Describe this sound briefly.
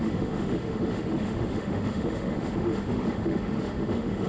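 Cumbres & Toltec narrow gauge train rolling along the track, heard from an open car: a steady rumble of wheels and cars with no breaks.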